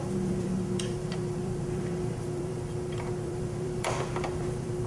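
A few light metal clicks and taps as a motorcycle rear-set footpeg bracket is handled and fitted against the frame, the sharpest about four seconds in, over a faint steady hum.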